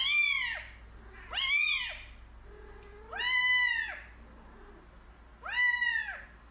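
A kitten meowing four times, about two seconds apart; each meow is a short high call that rises and then falls in pitch.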